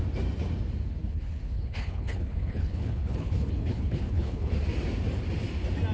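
Mixed freight train of covered hoppers and tank cars rolling past at speed: a loud, steady rumble of steel wheels on rail, broken by a few sharp clicks and knocks from the wheels.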